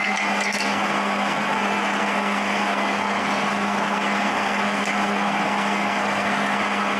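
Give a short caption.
A few sharp metal clinks of steel bolts, nuts and an eye bolt being handled and fitted into a steel press attachment on a metal workbench, some single and some in quick clusters. Underneath runs a steady low hum with an even hiss.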